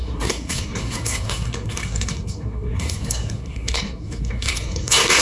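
Paper wrapper of an adhesive bandage being handled and peeled open: small crinkles and ticks, then a longer, louder rustle near the end as the wrapper is pulled apart.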